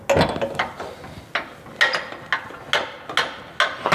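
Steel deck stand's axle being worked into the gauge-wheel mount of a John Deere mower deck: a string of sharp metal clicks and clinks, about one every half second and uneven in spacing.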